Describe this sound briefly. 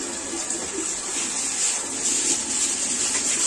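Water running steadily from a tap, starting abruptly.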